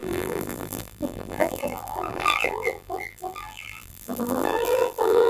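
Chickens clucking: a run of short calls, then a longer drawn-out call about four seconds in.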